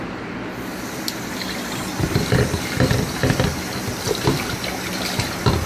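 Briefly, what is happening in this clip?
A few sharp knocks.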